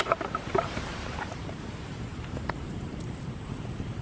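Wood campfire crackling over embers: a few sharp pops in the first second, then occasional fainter pops over a steady low hiss of outdoor noise.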